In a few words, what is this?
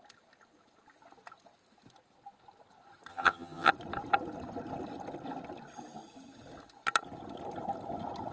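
diver's bubbles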